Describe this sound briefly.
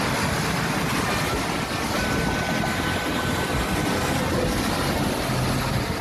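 City street traffic noise on wet roads: a steady, dense hiss of tyres and engines with no clear single event.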